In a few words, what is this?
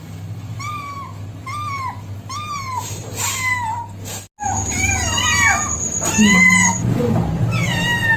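kitten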